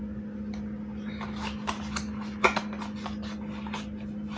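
Light clicks and taps of plastic roll-on deodorant bottles and their cardboard box being handled, with one sharper tap about two and a half seconds in, over a steady low hum.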